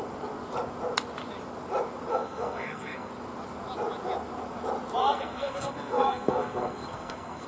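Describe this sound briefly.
Outdoor football match sounds.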